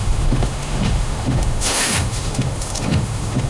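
Trico Neoform beam wiper blades sweeping across a wet windshield, heard from inside the cab over a steady low hum, with faint scattered clicks and one louder swish about halfway through.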